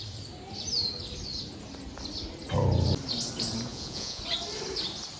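Small songbirds chirping and calling, with many short high chirps and a clear falling whistle about half a second in. A brief low sound comes near the middle.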